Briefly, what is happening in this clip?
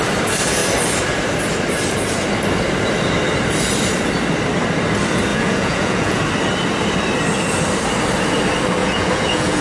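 Autorack freight cars rolling past.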